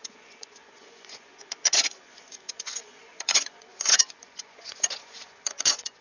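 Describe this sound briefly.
Cordless ratchet spinning out underbody panel bolts in short bursts, with sharp metallic clicks and ticks in between.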